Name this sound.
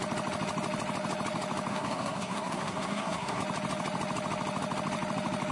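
diesel engine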